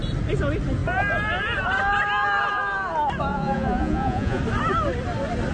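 A person's long, high-pitched "Aaahh!" shriek lasting about two seconds, over city street traffic with a car passing close by and people talking.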